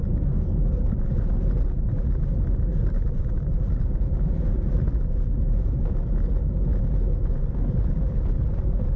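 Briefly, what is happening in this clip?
Steady wind buffeting the microphone of a camera on a bicycle coasting downhill, with tyre noise from the road. It is a constant low rumble that does not change.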